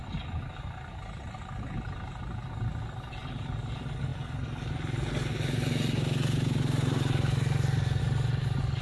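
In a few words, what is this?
tractor engine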